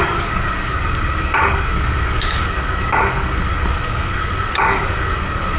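Metal ladle clinking against the oil bowl and the kadhai while refined oil is ladled into the pan: about six light clinks a second or two apart, each with a short ring.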